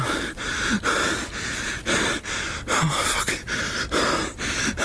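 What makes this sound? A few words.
breathing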